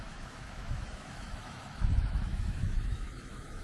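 Wind buffeting the microphone, a low rumble that grows louder about halfway through.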